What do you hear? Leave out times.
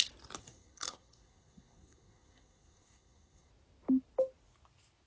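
A cat crunching dry kibble.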